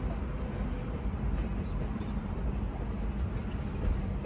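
Freight train cars rolling past at close range, a steady low rumble of wheels on rails.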